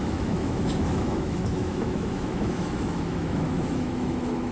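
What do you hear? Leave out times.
Running sound of a Seoul Metro 4000-series electric train with Mitsubishi GTO VVVF inverters: the train slows, its inverter tone sliding steadily down in pitch as the running noise of wheels on rail fades.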